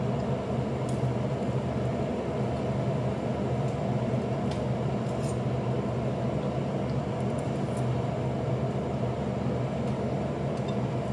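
Steady low hum and hiss of a running kitchen fan, with a few faint light clicks of a metal fork against a plate.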